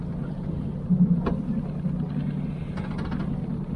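30 hp Mercury outboard motor running at low speed, a steady low drone, as the aluminium tinny pulls slowly away from the jetty.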